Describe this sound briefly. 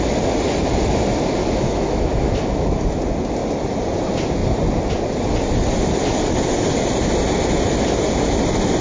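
Water pouring over a concrete dam spillway: a steady, unbroken rush of falling water.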